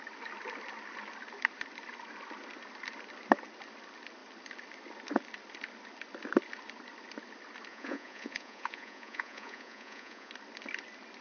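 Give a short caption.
Muffled underwater water noise heard through a camera's waterproof housing while snorkeling, with scattered sharp clicks throughout.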